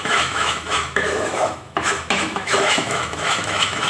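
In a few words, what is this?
spatula stirring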